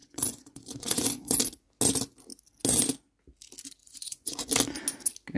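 Hong Kong coins, mostly one-dollar coins, clinking against one another as they are picked out of a pile and stacked in the hand. Irregular clusters of metallic clinks, fainter in the last couple of seconds.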